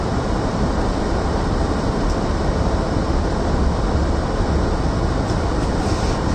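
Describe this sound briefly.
Steady road and engine noise inside a moving car's cabin, its tyres running over a snow-covered road.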